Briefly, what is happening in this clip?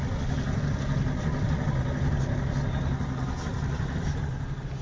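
An engine running steadily with a constant hum.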